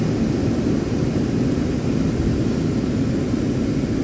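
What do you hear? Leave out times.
Car engine and tyre rumble heard from inside the cabin of a moving car.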